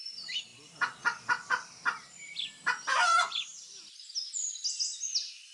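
Birds calling: a domestic fowl gives a run of short calls and then a longer, louder one, between about a half and three and a half seconds in. Small birds chirp high-pitched throughout and are clearest near the end.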